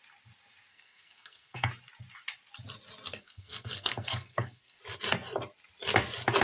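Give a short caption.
Kitchen tap running as spring onions and tomatoes are rinsed under it at the sink.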